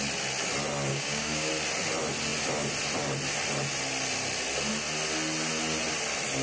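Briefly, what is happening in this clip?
Handheld power drill drilling into masonry, its motor pitch sagging and recovering again and again as the bit bites.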